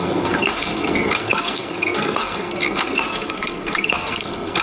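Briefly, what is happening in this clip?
Air-assist treadle hammer repeatedly striking a hot copper-nickel mokume gane billet of forge-welded quarters on an anvil.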